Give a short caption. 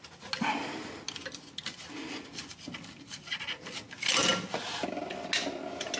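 Light metal clicks and taps of hand tools on the transmission cooler line fittings.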